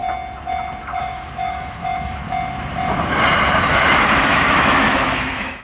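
Japanese level-crossing warning bell ringing steadily, about two strokes a second. From about three seconds in, the rushing noise of a train on the Tohoku Main Line grows over it and becomes the loudest sound, then everything cuts off suddenly just before the end.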